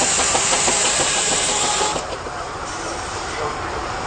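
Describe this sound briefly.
Steam traction engine running and driving a belt-driven circular saw bench.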